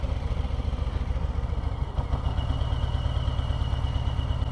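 Harley-Davidson Road Glide ST's Milwaukee-Eight 117 V-twin idling steadily, an even low pulse through its new stainless aftermarket muffler.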